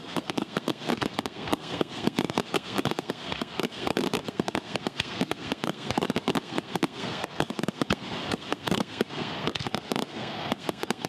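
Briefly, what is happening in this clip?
Daytime aerial fireworks shells bursting overhead.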